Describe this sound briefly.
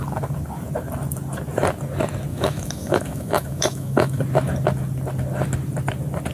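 Close chewing and crunching of chalk pieces mixed with clay paste, with sharp, irregular crunches throughout.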